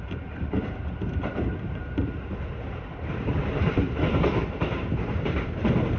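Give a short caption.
Train running, heard from on board.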